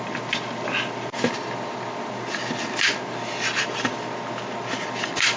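Plastic remote control case snapping shut as its edges are pressed together: two sharp clicks about two and a half seconds apart, with a few faint plastic ticks before them.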